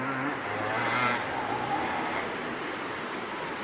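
Distant dirt bike engine running under load as it climbs a steep dirt hill, a steady low note that fades after about a second and a half. It sits under a steady rushing noise.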